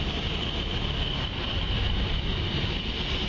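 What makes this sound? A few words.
train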